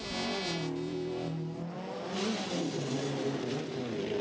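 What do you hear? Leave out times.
Rally car engines at full throttle, their pitch falling and rising repeatedly as the cars lift off, brake and accelerate again, with tyre noise from sliding on the stage.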